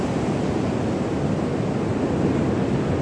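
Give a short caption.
Ocean surf washing onto the beach: a steady rushing wash that swells and eases slowly.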